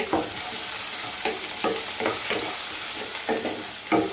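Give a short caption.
Chopped onion frying in hot oil in a nonstick pan: a steady sizzle.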